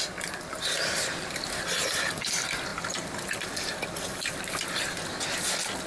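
People eating gravy rice: chewing, with irregular small clicks and light wet sounds of the rice and gravy being handled on plates.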